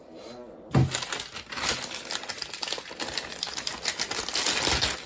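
A plastic bag of green ground-cover material crinkling and crackling steadily as it is handled and opened, after a sharp knock about half a second in.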